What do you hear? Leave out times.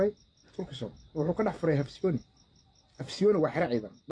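A man talking in short bursts of speech over a constant high-pitched chirring of crickets.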